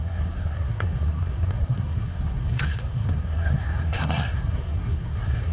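A few light clicks and taps of small craft pieces being handled, over a steady low hum.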